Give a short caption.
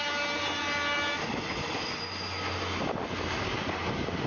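Diesel passenger train passing close by: engine drone under the clatter of wheels over rail joints.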